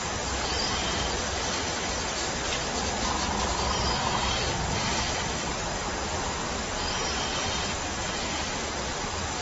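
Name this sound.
pencil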